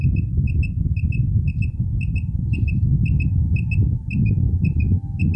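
Quail call: a short, clear two-note chirp repeated evenly about twice a second, over a loud low rumble.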